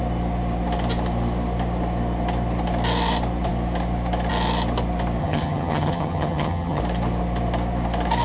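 Epson MX-80 III nine-pin dot matrix printer printing a test page: the impact print head buzzes across the line in passes, two short ones in the middle and a longer one starting near the end.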